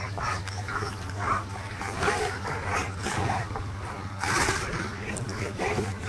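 A kuvasz and a boerboel puppy making short, irregular play noises while wrestling, over a steady low hum.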